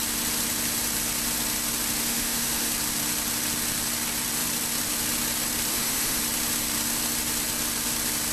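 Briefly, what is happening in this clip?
Steady hiss with a faint constant electrical hum and no other sound: the noise floor of a silent amateur film transfer.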